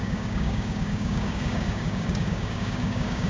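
Yamaha 150 outboard motor running steadily with the boat under way, with wind and water noise over it.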